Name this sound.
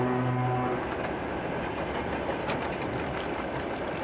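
horn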